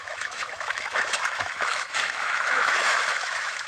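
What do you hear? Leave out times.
A large northern pike thrashing and splashing in shallow water at the shore as it is released.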